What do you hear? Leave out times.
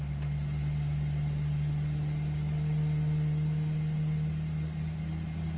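A Boeing 777-300ER's GE90 turbofan spooling up during engine start, heard from inside the cabin.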